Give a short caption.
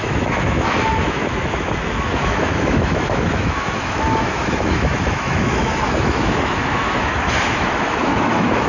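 City street ambience: steady road traffic with vehicles passing now and then, and some wind on the microphone.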